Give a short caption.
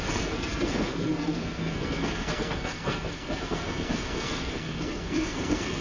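Passenger train running along the track, heard from on board: a steady rumble of the coach with the wheels clacking over rail joints.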